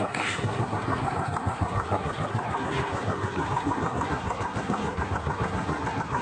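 Small boat engine idling steadily, with a fast, even pulse.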